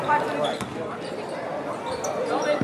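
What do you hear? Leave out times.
A basketball bouncing a few times on a gym floor, with indistinct voices around the court.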